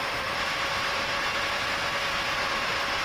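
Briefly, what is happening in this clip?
Whine of a 2S micro FPV quadcopter's HGLRC 1104 7500kv brushless motors spinning Gemfan 3018 props in cruising flight, holding a fairly steady pitch with small wobbles, over a steady hiss.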